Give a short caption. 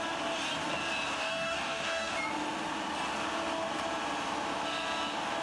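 Excavator's diesel engine and hydraulics running steadily under load while the tilting bucket works the soil.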